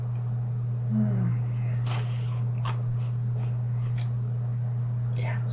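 Soft close-microphone whispering with a scatter of short, crisp strokes from about one and a half seconds in, over a steady low hum.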